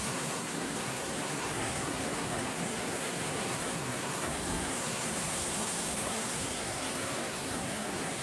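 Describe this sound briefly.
Water rushing steadily down the sloping spillway of an irrigation reservoir's dam, an even, unbroken rush of white water.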